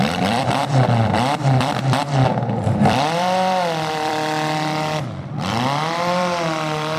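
Demolition derby cars' engines revving, several at once at first; then one engine is run up and held at high revs, let off briefly a little past halfway, and run up and held again.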